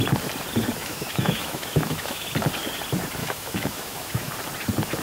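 Footsteps on the planks of a wooden dock, a steady walking pace of about two steps a second.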